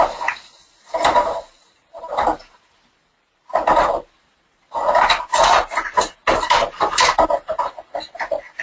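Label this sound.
toy puppets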